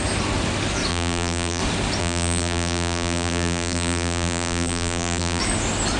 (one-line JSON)
{"title": "Jardin des Plantes, Paris, France - Volière, Zoo du Jardin des Plantes", "date": "2014-08-18 13:30:00", "description": "Ménagerie, le Zoo du Jardin des Plantes", "latitude": "48.84", "longitude": "2.36", "altitude": "35", "timezone": "Europe/Paris"}